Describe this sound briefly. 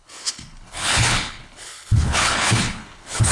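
Karate gi snapping and swishing with quick strikes and blocks, with bare feet thudding and sliding on a wooden floor. The sharp bursts come in a broken series of about six.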